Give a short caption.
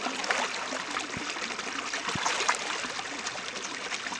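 Water trickling and running in a shallow stream, a steady hiss broken by a few short knocks.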